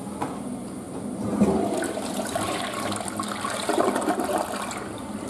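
Western-style flush toilet flushing: a click, then water rushing and swirling into the bowl and draining. The flush swells about one and a half seconds in and eases off near the end.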